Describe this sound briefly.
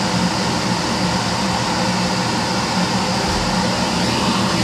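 Bench-top spray booth extractor fan running steadily: a constant rush of air with a low motor hum.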